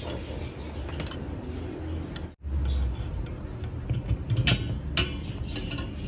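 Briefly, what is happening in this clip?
Metal clicks and clinks of pliers and a steel hood latch assembly being handled while a small coil spring is worked back into the latch.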